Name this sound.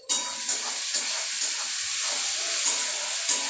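frying food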